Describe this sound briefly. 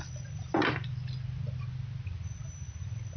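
Coca-Cola poured from a bowl into a hot wok of fried chicken wings.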